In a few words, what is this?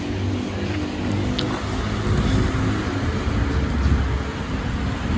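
engine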